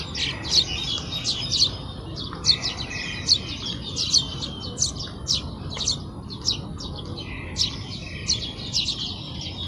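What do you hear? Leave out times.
Small birds chirping.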